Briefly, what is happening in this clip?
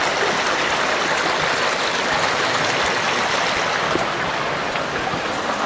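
Mountain stream rushing over rocks.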